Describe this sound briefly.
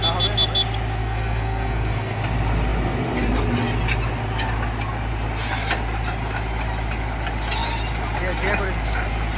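JCB JS81 tracked excavator's diesel engine idling steadily with a constant low hum.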